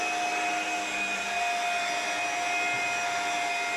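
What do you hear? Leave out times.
Electric car polisher running steadily with a high motor whine and hiss as its foam pad buffs the paint.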